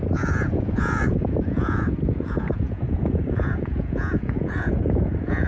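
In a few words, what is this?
bird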